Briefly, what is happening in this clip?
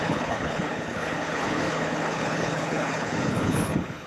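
Diesel engine of a Ford F-550 bucket truck running steadily with its PTO driving the hydraulics of the Terex Hi-Ranger TL38P boom as the boom is raised.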